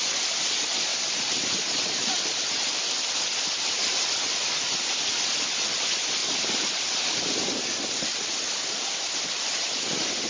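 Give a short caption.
A waterfall sheeting down a rock face and splashing into a pool.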